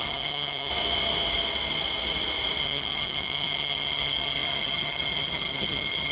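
SMRT C151B metro train pulling into the station behind the platform screen doors. It makes a steady running rumble with high whines, and one tone falls slowly as the train slows. A single knock comes about six seconds in.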